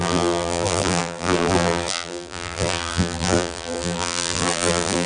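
A large cardboard carton being opened by hand: its flaps are pulled up and rustle and scrape, with a series of irregular sharp knocks against the box.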